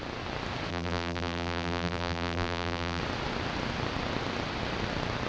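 CB radio receiver hiss: steady static from a channel with no signal on it, opening with a short click.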